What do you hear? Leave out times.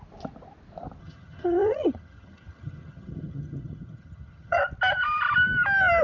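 Chickens clucking and calling, with frequent sharp clicks.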